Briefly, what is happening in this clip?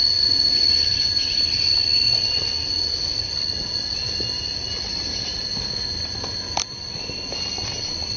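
Steady high-pitched insect chorus.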